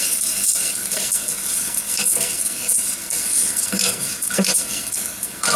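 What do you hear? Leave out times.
A wooden spatula stirs dry red lentils through hot oil in a stainless steel pot, with the lentils rustling and scraping against the metal over a light sizzle.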